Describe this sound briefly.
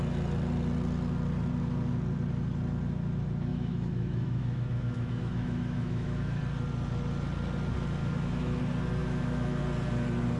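Scag 36-inch stand-on mower's engine running steadily with the blades engaged, mowing grass with a mulching kit on the deck; the engine note wavers slightly as the mower turns and moves across the lawn.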